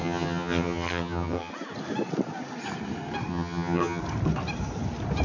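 Outdoor pedestrian ambience: passers-by talking and footsteps on the walkway, with scattered short clicks and knocks.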